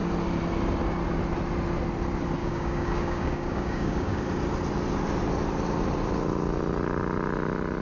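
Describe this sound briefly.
Honda Africa Twin 1000's parallel-twin engine running at a steady highway cruise, with wind and road noise.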